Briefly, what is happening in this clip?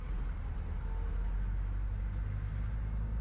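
City bus engine and road noise heard from inside the bus.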